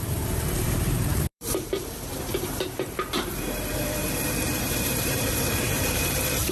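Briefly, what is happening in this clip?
Mee goreng frying in a wok: a steady sizzle, with the metal ladle scraping and clanking against the wok in quick runs of strokes as the noodles are tossed.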